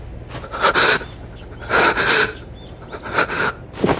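Panicked, ragged breathing from a young man's voice: about four short, sharp gasps roughly a second apart, the last one voiced and falling in pitch.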